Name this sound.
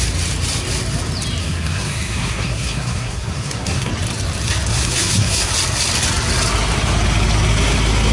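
traffic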